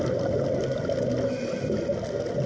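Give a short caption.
Muffled water sound picked up by a camera held underwater: a low, uneven rushing and gurgling that swells and eases.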